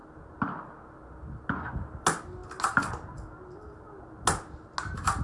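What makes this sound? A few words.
clicks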